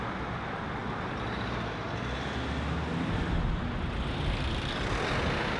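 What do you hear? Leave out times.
Road traffic at a roundabout: an articulated bulk tanker lorry's diesel engine pulling round, with cars and vans passing and steady tyre noise.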